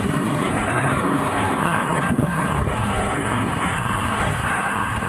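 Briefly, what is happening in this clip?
Radio-controlled model boat running across the water: a steady motor whir with a faint high whine over a rush of noise.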